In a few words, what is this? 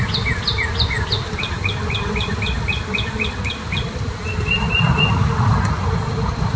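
songbird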